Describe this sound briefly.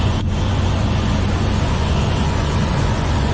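Airbus helicopter cabin noise in cruise: a loud, steady drone of turbine and rotor with a low hum and hiss.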